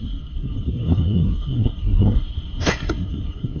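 A youth compound bow is shot about three seconds in: a sharp string snap with a second click just after as the arrow leaves.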